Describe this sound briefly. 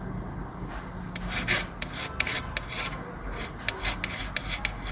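Metal spoon scraping and clicking against a steel plate while scooping up fried rice.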